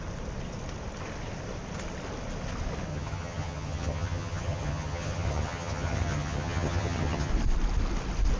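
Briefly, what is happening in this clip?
Boots splashing and wading through water on a flooded walking track, over a steady hiss of rain and running water.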